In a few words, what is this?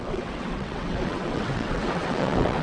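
ocean waves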